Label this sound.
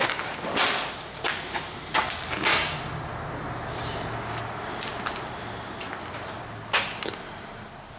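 handling noise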